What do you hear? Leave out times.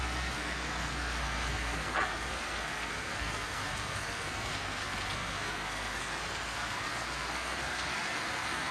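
Steady rain falling on plants and a corrugated metal roof, an even dense hiss.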